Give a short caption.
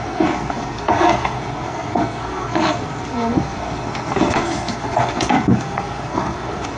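Small plastic packet being crinkled and torn open by hand: irregular crackles and snaps.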